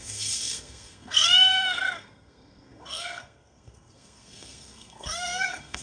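Young tabby kitten meowing three times, drawn-out calls a couple of seconds apart. The first call is the loudest and the middle one is fainter.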